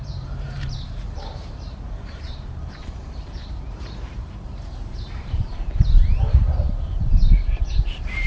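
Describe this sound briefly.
Small birds chirping over a quiet background.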